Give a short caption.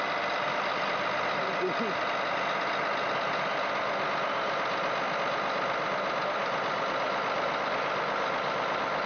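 New Holland 1915 forage harvester's engine running steadily at close range.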